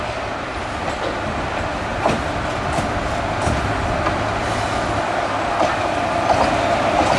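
Indian Railways WAG-7 electric locomotive hauling a freight train as it approaches: a steady running hum grows louder, with scattered sharp clicks of the wheels over rail joints, the loudest just before the end.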